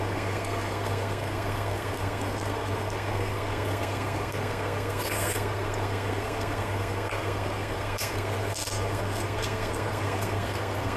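Fingers mixing rice and dal on a plate, then chewing a mouthful by hand: soft wet squishing with a few sharp clicks, over a steady low hum.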